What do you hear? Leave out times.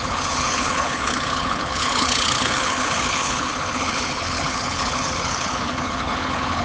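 Wood lathe motor running steadily with a hum while a turning gouge cuts shavings from the inside of a spinning wooden bowl.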